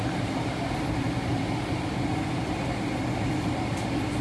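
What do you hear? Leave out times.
Steady cabin drone inside a Boeing 777-300ER at the front of the cabin, its GE90 engines at idle with the air conditioning running, while the aircraft waits for takeoff. A few faint ticks sound over it.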